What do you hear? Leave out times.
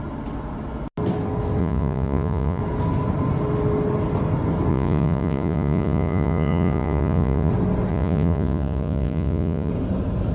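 Running noise inside a moving tram.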